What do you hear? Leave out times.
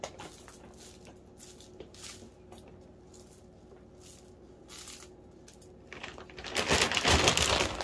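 Plastic bag of mixed wild bird seed crinkling as it is handled, with loose seed pouring and rustling. It comes in three spells.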